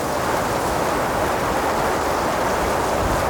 Spremberg, Germany - Wind through a young conifer tree
Small conifers have taken root around the edge of the mine precipice
24 August 2012, 14:14